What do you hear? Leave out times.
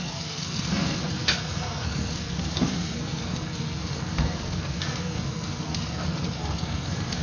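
Prawns frying in hot oil in a stainless-steel wok, sizzling steadily, while a metal spatula scrapes and knocks against the pan as they are turned.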